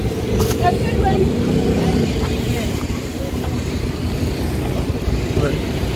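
Steady low rumble of road traffic, with one vehicle's engine hum standing out over the first half.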